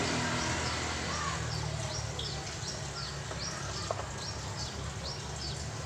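A bird calling over and over, short high chirps that fall in pitch, about two a second for some four seconds, over a steady low hum. A single light click comes about halfway through.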